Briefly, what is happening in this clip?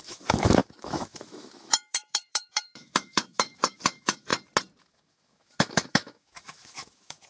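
Rustling and a heavy thump.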